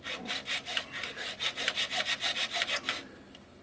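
Hand saw cutting through the metal strap holding the truck's front fuel tank, in quick, even back-and-forth strokes that stop about three seconds in.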